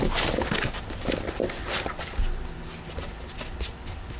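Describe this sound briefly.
A deck of tarot cards shuffled by hand.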